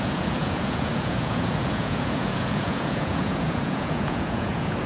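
Steady rushing of river water pouring through a dam's spillway and over the weir.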